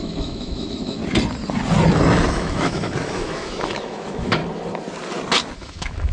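Sticks of paraffin-soaked kindling being pushed into the firebox of a miniature steam traction engine and catching light, with a few sharp knocks of wood against the firebox over a steady low rumble.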